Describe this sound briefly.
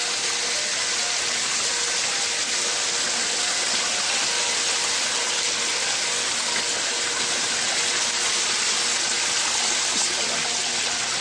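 Small forest waterfall: water pouring over rocks in a steady, even rush.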